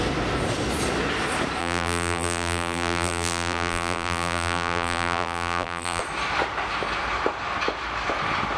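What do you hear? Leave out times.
R46 subway train pulling out of the station.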